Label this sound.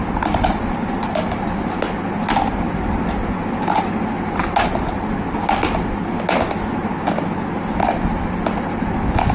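clay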